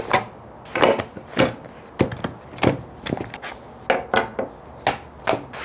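A leather knife roll and its chef's knives handled on a wooden butcher-block table: a quick, uneven series of sharp knocks and taps on the wood, with a short brushing slide near the end.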